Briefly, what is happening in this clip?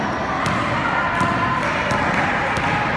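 A basketball dribbled on a hard gym floor.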